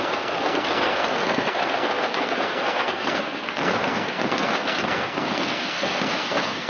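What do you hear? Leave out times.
Dense crackling of fireworks.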